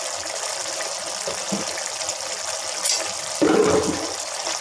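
Boneless mutton curry simmering in an iron kadai, a steady bubbling hiss of the cooking liquid, with a short knock about three and a half seconds in.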